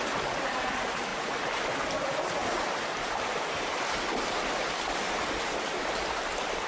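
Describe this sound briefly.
Steady rush of flowing water, a continuous even hiss.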